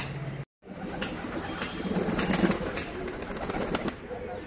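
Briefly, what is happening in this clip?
Domestic pigeons cooing in their loft.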